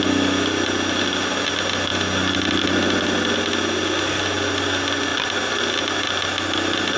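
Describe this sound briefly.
A faint, steady low engine hum, with scattered faint clicks and crackle over it.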